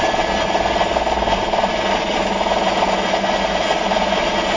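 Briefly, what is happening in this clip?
Helicopter engine and rotor noise heard from inside the cabin in flight: a steady whine of several held tones over a rushing hiss.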